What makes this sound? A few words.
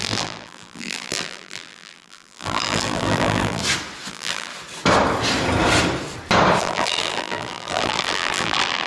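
impact wrench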